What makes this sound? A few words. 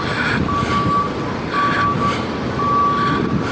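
back-up alarm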